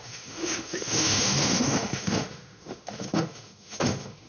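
Cardboard packaging rustling and scraping as a four-blade boat propeller is lifted out of its box, with a few sharp knocks near the end.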